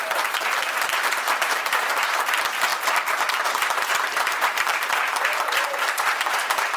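A roomful of audience members clapping steadily in sustained applause.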